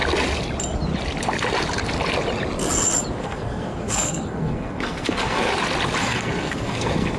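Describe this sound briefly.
A hooked black drum splashing at the surface of shallow water as it is reeled in, with repeated short splashes and sloshing.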